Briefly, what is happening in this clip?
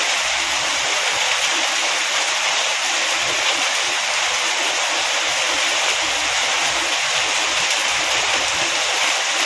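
Steady rain falling on dense leaves and bamboo, an even hiss.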